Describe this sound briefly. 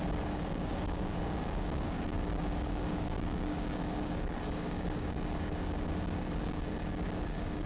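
Citroën Dyane 6's small air-cooled flat-twin engine running loud and flat out at motorway speed, heard from inside the cabin. Its steady drone creeps slowly up in pitch as the car gains speed from about 100 to 130 km/h, near its top speed.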